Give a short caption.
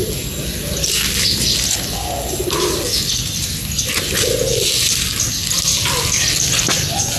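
Small birds chirping over and over, with low cooing-type calls in the first part.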